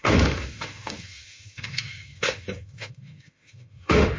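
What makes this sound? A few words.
car door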